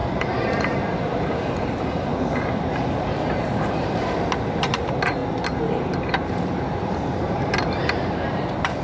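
Busy restaurant ambience: a steady babble of many voices. About halfway through, several sharp clicks and clinks come in, a few at a time, scattered through the rest.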